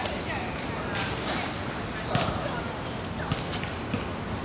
Soundscapes > Urban
Volleybal at park
Young people playing volleyball at Seward Park, they kept failing at spiking but were clearly having fun.
park, field, recording